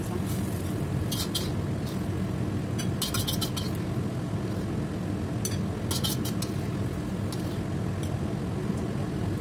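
Metal spatula scraping and clinking against a wok in short bursts every second or two while greens are stir-fried and scooped out, over a steady low rumble from the stove.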